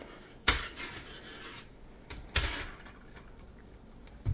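Knitting needles clicking softly as stitches are worked onto a circular needle, with a few separate light clicks and a low bump near the end.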